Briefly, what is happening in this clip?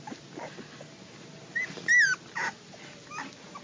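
Two-week-old puppies squeaking and whimpering: many short, thin squeaks scattered throughout.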